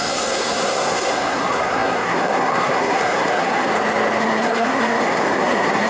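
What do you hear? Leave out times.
Inside a Karosa B731 city bus: a short steady beep and a long hiss of compressed air, broken by a click and a brief louder burst.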